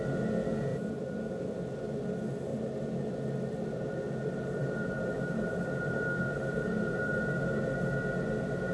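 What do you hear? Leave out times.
A steady, noisy drone with a thin high tone held above it.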